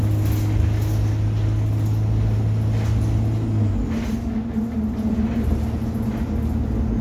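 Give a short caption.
ADL Enviro 200 single-deck bus heard on board, its engine and drivetrain running under way.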